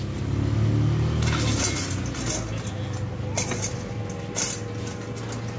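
A vehicle passing on the road with a low engine rumble that swells about a second in. Several sharp metallic clinks come from the pans and weights of a hand-held beam balance as bitter gourds are weighed.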